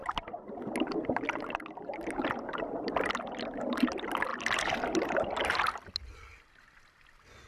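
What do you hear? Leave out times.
Water churning and bubbling around an underwater camera, muffled.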